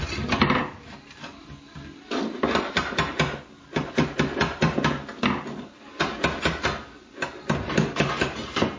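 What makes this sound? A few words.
hammer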